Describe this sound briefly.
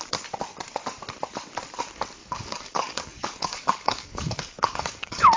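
Hooves of a donkey clip-clopping in a steady run of clops as it walks along a road.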